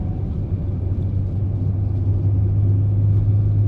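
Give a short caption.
Scania K400EB coach moving along the road, heard from inside the passenger cabin.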